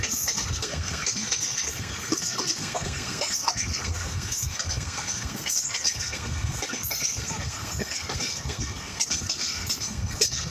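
Pakistan Railways passenger coach running at speed: steady wheel-on-rail noise with irregular clicks and rattles from the track, and wind buffeting the microphone.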